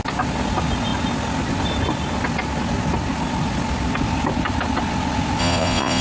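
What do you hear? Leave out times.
Metal clinks and taps of a ring spanner on the bolts of a Maruti Suzuki Alto's rear suspension.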